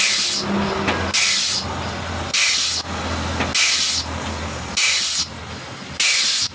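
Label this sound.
air jack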